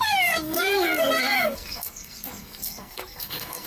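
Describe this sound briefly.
A cat meowing several times.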